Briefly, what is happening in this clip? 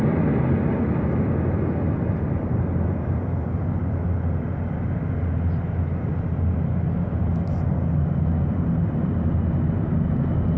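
Antonov An-22 Antei's four turboprop engines and contra-rotating propellers running loud and steady as the heavy transport rolls along a dirt runway, a low droning hum over a rushing noise.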